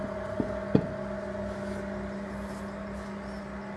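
Steady mechanical hum, with two light knocks close together about a second in.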